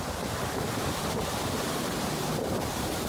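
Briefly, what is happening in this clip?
Violent storm wind buffeting the microphone in gusts over a steady hiss of wind-driven heavy rain.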